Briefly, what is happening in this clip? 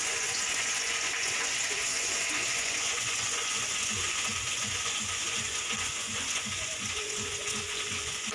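Paneer cubes sizzling as they fry in hot oil in a kadai.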